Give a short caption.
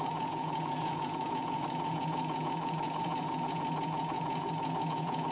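Sewing machine running fast for free-motion embroidery.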